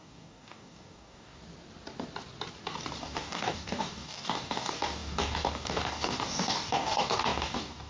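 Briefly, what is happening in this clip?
Spoons stirring glue slime in plastic containers.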